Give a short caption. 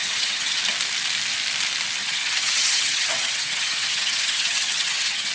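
Pork buns steam-frying in a wide iron pan: water and oil sizzling around them in a steady hiss.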